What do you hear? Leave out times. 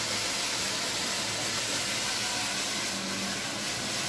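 Refractory gunning nozzle spraying: compressed air blasting the refractory mix out in a loud, steady hiss, with a steady hum underneath.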